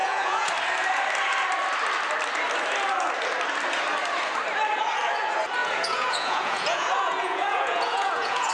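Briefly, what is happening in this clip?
Sound of a basketball game in a gymnasium: many voices from players and spectators shouting and calling out throughout, with the ball bouncing on the court and short sharp knocks in between.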